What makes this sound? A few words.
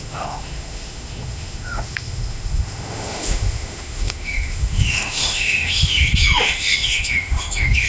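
birds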